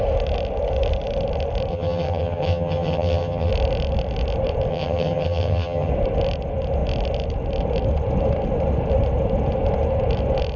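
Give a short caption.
Steady rush of wind and road noise picked up by a camera on a road cyclist riding at speed, with a constant low rumble and no breaks.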